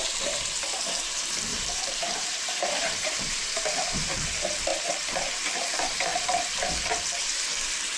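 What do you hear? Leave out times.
Food sizzling and frying in a steel pot on a gas stove, with occasional clinks and knocks of a spoon and other kitchen utensils.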